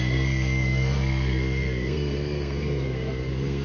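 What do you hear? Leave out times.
Small micro dirt bike engines running as the bikes ride past on a dirt trail, several at once.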